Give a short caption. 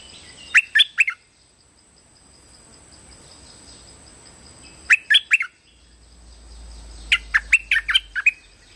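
A caged decoy bulbul (Thai 'nok dok taeng', Malay 'merbah lekir') calling as a lure.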